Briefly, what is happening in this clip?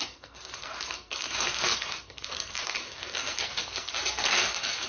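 Plastic packaging crinkling and rustling as it is torn and pulled open by hand.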